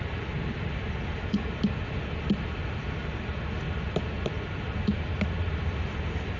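Taps on an iPad's glass touchscreen: about seven short clicks, three about one and a half to two and a half seconds in and four more between four and five and a half seconds in, over a low steady hiss.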